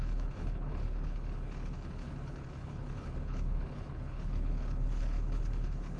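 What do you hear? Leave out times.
Straight truck's engine running steadily as the truck rolls slowly, heard from inside the cab as a low rumble.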